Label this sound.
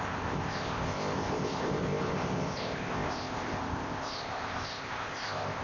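footsteps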